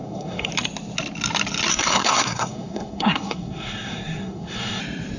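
Wooden ice-fishing tip-up being handled and set down on the ice: a run of light clicks and knocks, with a louder clatter about two seconds in. Two short breathy hisses follow near the end.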